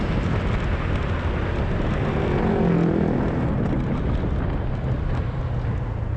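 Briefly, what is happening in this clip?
Motorcycle running at road speed, heard from the bike itself, with a steady haze of road and wind noise.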